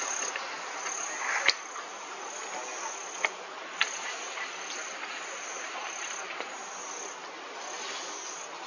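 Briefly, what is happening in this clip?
Insect chorus.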